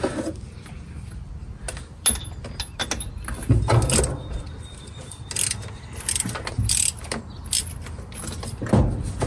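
Hand socket ratchet clicking in short runs as a spark plug is unscrewed from the truck's inline-six engine, with a few louder knocks of metal on metal.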